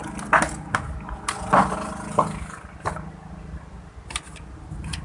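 A few scattered clicks and knocks as an opened electric stand fan and its cord are handled on a workbench, the loudest about two seconds in. The fan motor does not start, because its power plug is loose.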